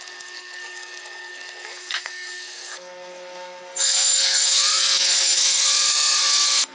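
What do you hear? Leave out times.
Electric drill boring into a hardwood block, with loud bursts as the bit cuts.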